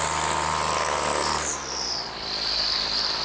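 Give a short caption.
Flymo Maxi Trim two-stroke strimmer engine running at high revs while cutting grass, strong and even after a carburettor clean.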